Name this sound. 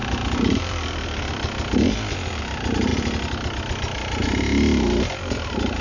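motorcycle engine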